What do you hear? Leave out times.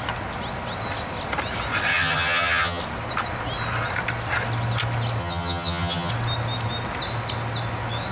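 Small birds chirping over a steady low hum.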